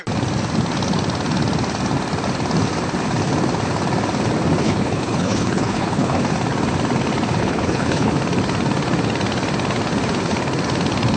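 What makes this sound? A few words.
boat motor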